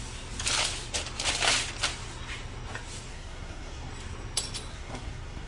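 Hands working pie dough and flour on a wooden board: a few short scraping rustles in the first two seconds, then quieter handling with a couple of light clicks near the end.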